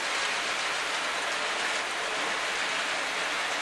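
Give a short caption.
Steady rushing noise of model trains running on the layout's track, even throughout with no distinct motor whine or clicks.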